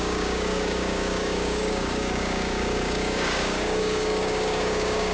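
Pressure washer running steadily, its motor droning under the hiss of the water jet, with a brief dip in pitch a little past halfway.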